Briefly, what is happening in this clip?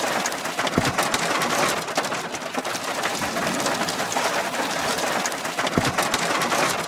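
Hail and heavy rain pelting the roof and windows of a car, heard from inside the cabin: a loud, dense clatter of countless hits. Later on the hits come more separately and sharply.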